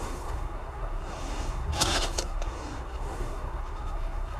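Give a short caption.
A brass rail joiner being worked onto the rail end of a plastic-sleepered G gauge track section by hand: small metallic clicks and scrapes.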